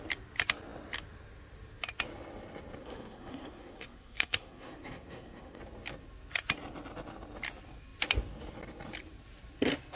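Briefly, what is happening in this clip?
Small handheld butane torch flame hissing steadily while it heat-shrinks tubing over soldered wire splices, with scattered sharp clicks and taps throughout.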